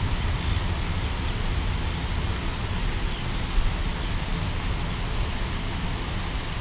recorded on a field road, in front of a few big willows, on a windy day. (roland r-07)